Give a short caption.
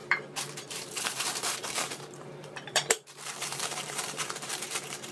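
Plastic wrapping crinkling and rustling as new pots are unpacked, with scattered clinks and knocks of tempered-glass lids against ceramic-coated cast-aluminium pots.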